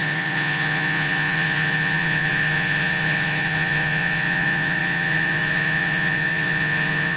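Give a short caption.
Petrol-engined radio-controlled scale Dauphin helicopter with a four-blade rotor and Fenestron tail in flight.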